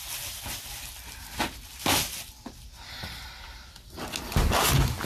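Clear plastic planner cover being handled and slid over a notebook, rustling softly, with a sharp crackle about two seconds in and louder rustling in the last second.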